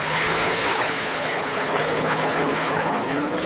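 Two V8 drag racing cars launching side by side and running down the quarter mile at full throttle. The loud engine noise comes in sharply just after the start and holds steady.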